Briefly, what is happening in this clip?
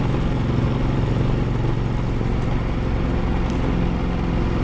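Ducati Multistrada motorcycle engine running at steady revs while riding slowly over a gravel dirt road, with a faint clatter of loose stones under the tyres.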